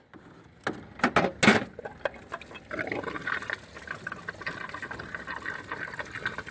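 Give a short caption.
Hammer tapping on an engine water pump to free it.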